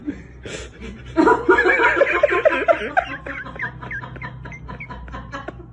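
A person laughing: a run of quick giggles starting about one and a half seconds in, then tailing off in a few fainter chuckles.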